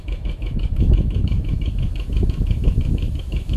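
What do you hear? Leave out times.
Narrow boat's inboard diesel engine running steadily at cruising speed with a regular beat.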